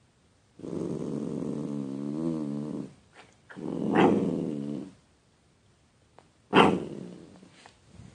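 Small long-haired dog making three drawn-out grumbling growls while being petted: a long wavering one, a louder one, then one that starts sharply and fades. The dog is vocalising to demand more petting.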